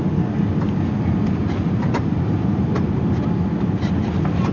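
Jet airliner cabin noise during landing: a steady low rumble of engines and airflow, with a few light knocks and rattles.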